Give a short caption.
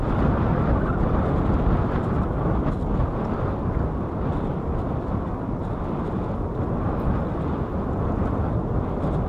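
Steady wind blowing across the microphone, a low, even rumble with no letup.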